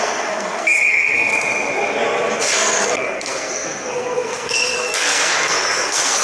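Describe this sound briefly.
Live ball hockey play in a large indoor arena: repeated sharp clacks of sticks, ball, floor and boards, mixed with players' indistinct shouts, all echoing in the hall.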